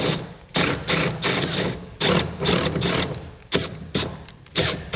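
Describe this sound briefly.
Handheld power drill with a large twist bit boring out pilot holes through the steel floor of a pickup truck bed, enlarging them to full size. The trigger is pulsed in many short bursts.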